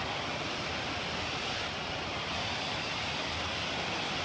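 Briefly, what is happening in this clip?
Pressure washer spraying water from a wand lance against a wall.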